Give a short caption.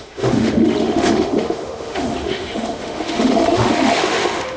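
Water sloshing and splashing in a toilet bowl in short bursts cut together one after another.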